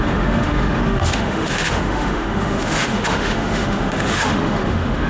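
Cleaver chopping lettuce on a wooden cutting board: about five crisp knocks, irregularly spaced, over a steady low background rumble.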